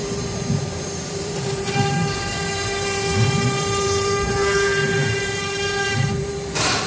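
Water-cooled 2.2 kW CNC router spindle running at speed with a steady high whine while its 3 mm bit mills a 3 mm aluminium composite panel. A second set of higher tones joins about one and a half seconds in, and a short rushing noise comes near the end.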